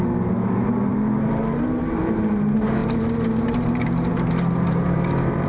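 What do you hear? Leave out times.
Jokkis (folkrace) car heard from inside the cabin, its engine driven hard with revs climbing and dropping at each gear change.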